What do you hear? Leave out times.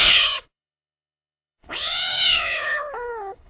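Domestic cat meowing again and again.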